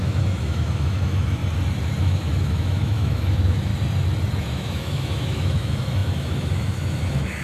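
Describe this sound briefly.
Loud performance soundtrack played over a club sound system: a dense, steady rumbling drone with heavy bass.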